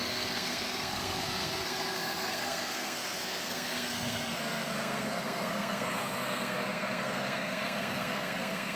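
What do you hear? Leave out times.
Porter-Cable jobsite table saw running and ripping a Douglas fir board lengthwise into thin strips, the blade cutting steadily along the fence.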